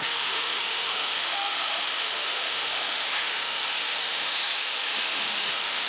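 Automatic bag-filling and sewing line running: steady machine noise from the conveyor and bag-closing sewing head, with a high hiss that comes in just after the start and holds.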